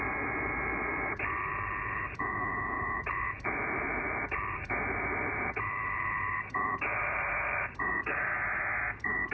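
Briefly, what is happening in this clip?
Pactor III data signal heard over an HF radio.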